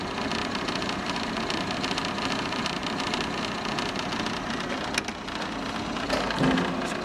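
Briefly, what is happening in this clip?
Ashina AFD-360 automatic-feed bench drill press running on test, its motor and belt drive making a steady mechanical running noise.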